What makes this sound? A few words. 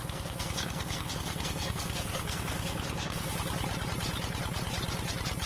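tractor engine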